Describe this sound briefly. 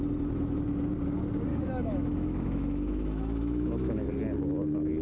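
Honda CBR650F inline-four engine pulling through the gears on the road.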